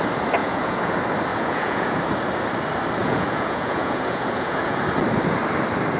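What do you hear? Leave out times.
Shoreline ambience: wind on the microphone and small waves washing against the rocks.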